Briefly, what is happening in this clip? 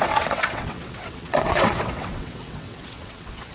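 Scattered rustling and snapping of leaves and twigs.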